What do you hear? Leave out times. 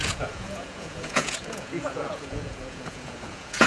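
Knocks and clatter of a coffin being handled and loaded into the back of a funeral van.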